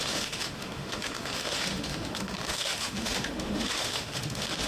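Clear plastic bag crinkling and crackling in a run of quick, irregular rustles as a small remote control is handled and unwrapped from it.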